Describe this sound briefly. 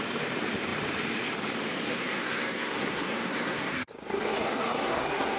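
Eurocopter EC135 twin-turbine helicopter running at close range as it lifts off and hovers low: a loud, steady turbine whine mixed with main and tail rotor noise.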